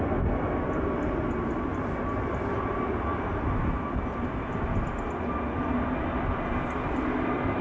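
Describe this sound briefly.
Airbus A321neo's turbofan engines at take-off power during the take-off roll and lift-off.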